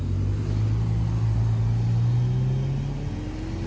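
Vehicle engines pulling away: a low engine note rises slowly in pitch, loudest about two seconds in, and a second, higher engine note rises near the end.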